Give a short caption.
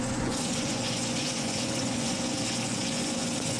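Pork chops sizzling in hot oil in a stainless steel frying pan, over a steady low hum.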